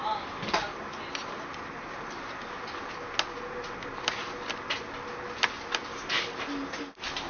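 Light scattered clicks and taps as a 2.5-inch laptop hard drive is handled and set down into the drive bay of a MacBook Pro's aluminium case, over a steady low background hiss.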